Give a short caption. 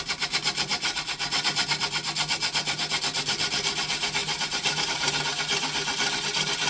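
Wood lathe spinning a wooden bowl while a bowl gouge cuts the inside, a rapid, rhythmic scraping chatter in two long cuts with a short break and a couple of clicks between them.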